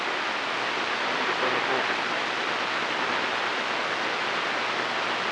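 CB radio receiver on channel 28 putting out steady static hiss between transmissions during skip conditions, with a faint, unreadable voice buried in the noise about one and a half seconds in.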